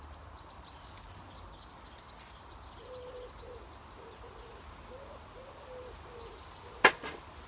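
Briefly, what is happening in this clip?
Spade being dug into garden soil.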